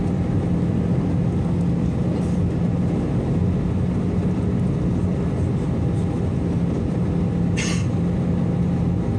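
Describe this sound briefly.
Cabin noise inside an Airbus A319 airliner on its descent, heard from a window seat beside the engine: a steady, loud jet-engine and airflow rumble with a low hum.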